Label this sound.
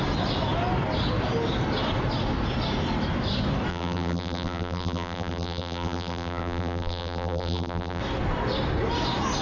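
bird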